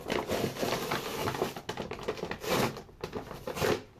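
A crumpled brown kraft-paper parcel rustling and crinkling as it is handled, in an irregular run of crackles with a few louder surges.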